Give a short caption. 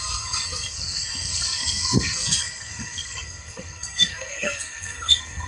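Ambience inside a sleeper-class railway coach: a steady low rumble with faint high thin tones, broken by a few short knocks.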